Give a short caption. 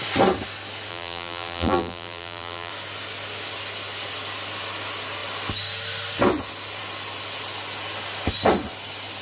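A Numatic James vacuum cleaner runs steadily while marshmallows are sucked up one by one through its metal wand and black corrugated hose.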